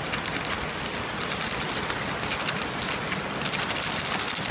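Paper fries bag crinkling and rattling as it is handled with fries and seasoning powder inside; the crackling gets quicker and louder near the end.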